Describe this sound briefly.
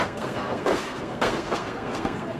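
Steady rumble of a train on the move.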